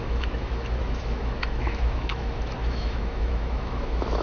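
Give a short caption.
Close-miked eating.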